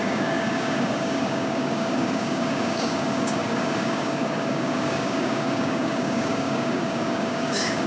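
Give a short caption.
JR Kyushu 815 series electric train standing with its doors open: a steady hum of onboard equipment with one constant tone running through it. A few short clicks sound over it.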